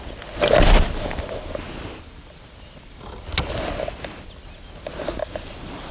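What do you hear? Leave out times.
Fishing gear handled in a kayak.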